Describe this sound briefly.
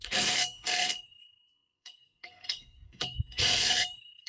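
Allen wrench turning the Loctite-coated set screws of a solar-rack top cap into a galvanized steel pipe post.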